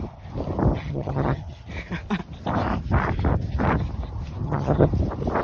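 A person panting hard and laughing breathlessly in irregular bursts, out of breath from running.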